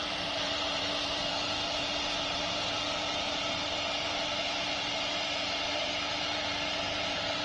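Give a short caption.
CNC router spindle running with a steady whine while its fine tapered bit carves wood, over the even hiss of the cut.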